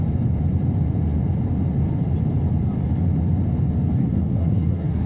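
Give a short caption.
Steady low rumble inside the cabin of an Airbus A321 climbing after takeoff: engine and airflow noise heard from a seat over the wing.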